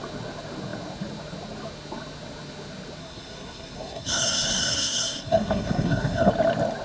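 Scuba diver breathing through a regulator underwater: the hiss of an inhalation about four seconds in, lasting just over a second, then a burst of exhaled bubbles gurgling and rumbling.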